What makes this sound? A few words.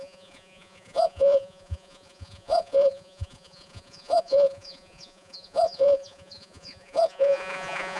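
cuckoo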